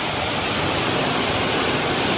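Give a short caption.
Pressure washer wand spraying onto a brick and block wall.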